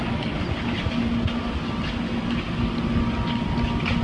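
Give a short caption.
Flip-flop footsteps slapping on a concrete walkway at an irregular walking pace, over a steady low hum.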